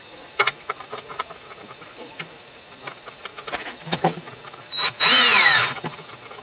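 Cordless drill-driver running in two short bursts of about a second each, its pitch bending as it drives a small screw that fastens the toy steam engine's cylinder to its mounting casting. Faint clicks of small metal parts being handled come before.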